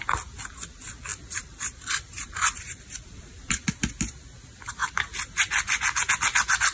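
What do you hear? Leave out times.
Metal-tipped tool scraping pressed eyeshadow out of a plastic palette's pans in quick, repeated strokes.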